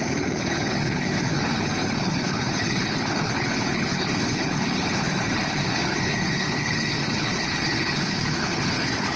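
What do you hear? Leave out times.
Mil Mi-35 attack helicopters taxiing, their twin turboshaft engines and turning main rotors running loud and steady, with a high turbine whine over the rotor noise.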